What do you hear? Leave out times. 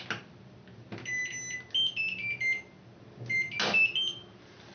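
Washing machine control panel beeping as its buttons are pressed and its program knob is turned: many short single beeps, a few quick falling and rising tone jingles as the machine is switched off and on, and two sharp clicks.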